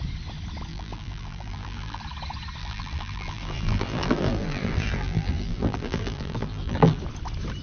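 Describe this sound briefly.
Kayak being paddled: water swishing and splashing with the paddle strokes, with a few sharp knocks against the hull.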